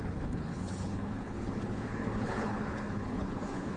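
Steady low drone of a car heard from inside its cabin while driving: engine hum with road noise.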